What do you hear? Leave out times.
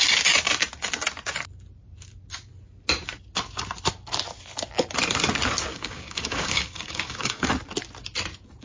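Close handling noises.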